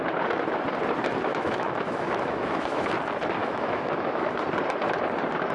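Many fireworks and firecrackers going off at once, a dense, continuous crackling with a great many overlapping sharp cracks and pops and no pause.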